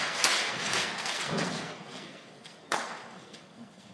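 Badminton racket hitting the shuttlecock during a rally, each sharp hit ringing on in a large hall: two hits about half a second apart at the start and another about three seconds in.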